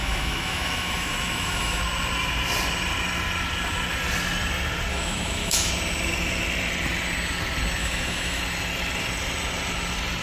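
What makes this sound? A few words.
caulking gun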